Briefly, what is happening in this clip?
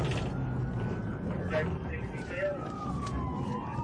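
Police car siren wailing in slow rising and falling sweeps, heard from inside the pursuing patrol car over heavy road and engine rumble.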